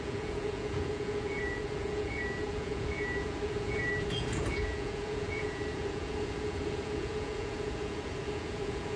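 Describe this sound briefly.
ES2G Lastochka electric train heard from inside the car.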